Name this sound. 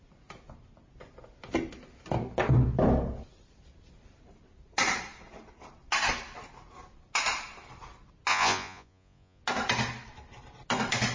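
magnet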